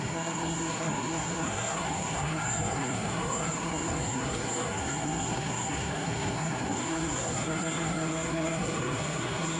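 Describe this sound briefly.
Sit Charoen Kan Chang tracked rice combine harvester running steadily under load while cutting and threshing rice: a loud, even drone of the engine and threshing gear with a thin high whine over it.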